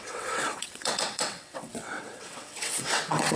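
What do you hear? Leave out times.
Cheap plastic one-handed bar clamps being worked onto a wooden strip at a window frame: quick clicking in small groups, a few clicks at a time.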